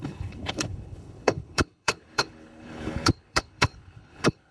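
Heavy steel chain clinking and rattling as it is handled: a string of sharp, irregular metallic clinks.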